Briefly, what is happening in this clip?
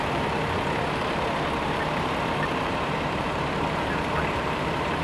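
Steady low hum of an idling vehicle engine over outdoor street noise.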